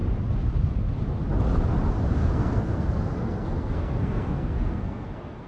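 Rushing wash of ocean surf, heavy and rumbling in the low end, swelling about one and a half seconds in and then slowly fading away.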